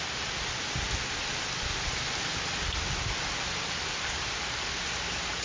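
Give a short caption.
Steady rain falling on a wet wooden deck, an even hiss of drops.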